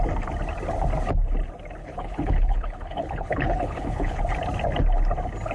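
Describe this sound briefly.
Kayak moving on calm water, with paddle and water sounds over a steady low rumble that drops away briefly a few times.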